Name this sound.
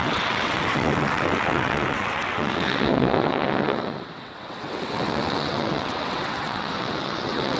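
wind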